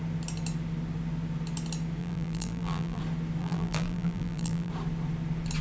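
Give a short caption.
Computer mouse clicking at irregular intervals, more than a dozen short sharp clicks, over a faint steady hum.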